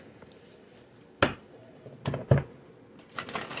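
Oracle or tarot cards being handled: a sharp card snap about one and a half seconds in, two more a second later, then a short rustle of cards near the end.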